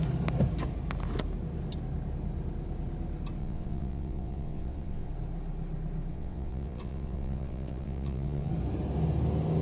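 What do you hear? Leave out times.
A steady outdoor rumble.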